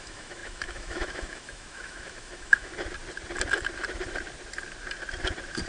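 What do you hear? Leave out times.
Light rustling and knocking of gear and the catch being handled in the bottom of a small open boat.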